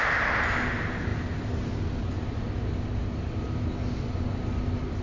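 Spectators' applause after a point fades out within the first second, leaving the steady low hum of the hall's background noise with a faint steady tone.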